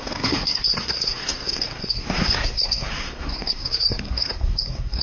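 Snow crunching and light knocks as a winter tip-up is handled at an ice hole, with a high, thin chirping tone that comes and goes throughout.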